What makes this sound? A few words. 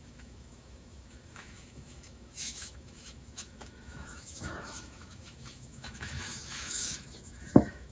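paper rustling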